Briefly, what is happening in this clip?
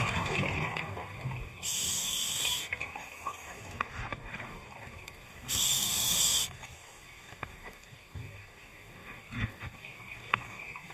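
A scuba diver breathing underwater through a regulator.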